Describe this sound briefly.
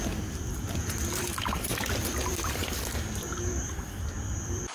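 Night ambience on a reservoir bank: a steady, thin, high-pitched insect trill over low rumble and scattered clicks and knocks from handling fishing gear.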